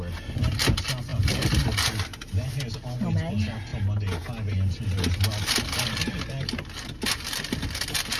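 A man's low voice sounding without clear words, with a few sharp clicks and knocks scattered through it.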